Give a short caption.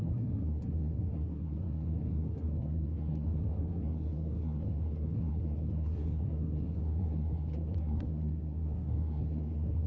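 Jet airliner cabin noise while climbing just after take-off: the wing-mounted turbofan engines running at climb power, a loud, steady low rumble with a deep hum underneath.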